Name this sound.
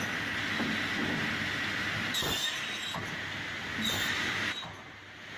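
cross-cut saw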